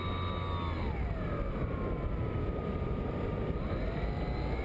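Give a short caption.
Intermezzo flying wing's motor and propeller whining in flight, heard from a camera on the plane, with wind rushing over the microphone.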